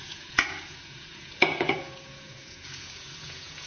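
Chopped onions sizzling steadily in hot ghee in a steel kadai. Two sharp knocks come about half a second and one and a half seconds in; the second is louder and rings briefly.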